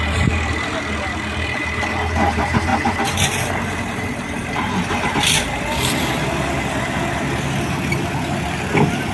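Suzuki 175 outboard motor running as a speedboat pulls away, a steady low engine hum, with a few short bursts of hiss and a couple of sharp knocks over it.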